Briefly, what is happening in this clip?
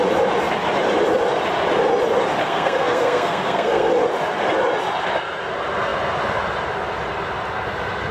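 Beneluxtrein passenger coaches passing close at speed.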